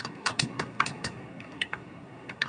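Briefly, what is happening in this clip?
Typing on a computer keyboard.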